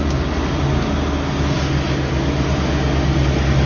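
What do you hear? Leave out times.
A few short clicks.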